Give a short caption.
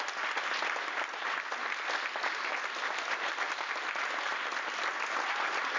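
Audience applauding steadily: many hands clapping at an even level throughout.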